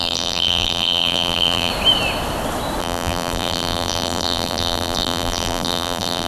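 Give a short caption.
Several birds singing over a steady background hiss.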